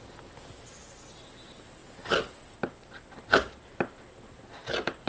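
Steel chisel pushed by hand, scraping and chipping hardened epoxy off a fiberglass boat deck: a few sharp cracks and scrapes, starting about two seconds in.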